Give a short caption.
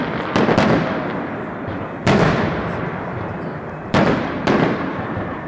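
Aerial firework shells bursting overhead: about nine sharp bangs at uneven intervals, each trailing off in a long rolling echo.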